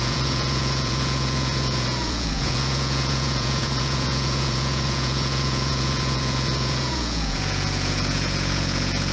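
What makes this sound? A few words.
tractor engine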